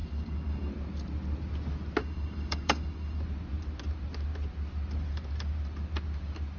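Plastic clicks and light rattling as a wiring-harness connector is pushed onto the back of a BMW E60 instrument cluster and the cluster is handled, with a few sharper snaps about two to three seconds in, over a steady low hum.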